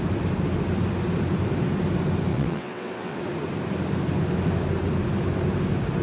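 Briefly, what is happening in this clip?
A motorboat under way: the low drone of its engine under the loud, steady rush of churning wake water and spray, with wind on the microphone.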